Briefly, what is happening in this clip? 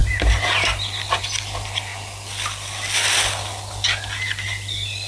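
Kitchen knife cutting through a yellow capsicum (bell pepper) and knocking on a plastic cutting board: irregular crisp cuts and taps.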